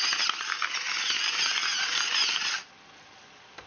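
A salt mill grinding salt: a steady, unbroken grinding that stops suddenly a little under three seconds in.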